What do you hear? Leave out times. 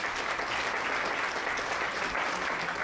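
Audience applauding steadily, the dense patter of many people clapping at once.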